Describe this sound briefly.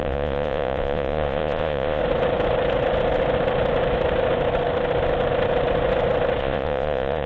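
Motorcycle engine running at a steady cruise with a constant engine note, heard from on board the moving bike with wind and road noise rushing underneath.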